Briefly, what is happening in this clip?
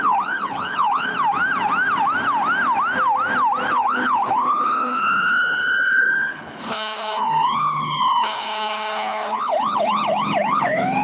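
Fire truck sirens on emergency responses. The sirens switch between a fast yelp and a slow rising-and-falling wail across several passes.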